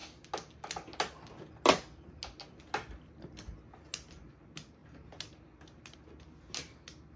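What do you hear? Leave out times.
Mahjong tiles clacking: irregular sharp clicks of tiles being set down and knocked together.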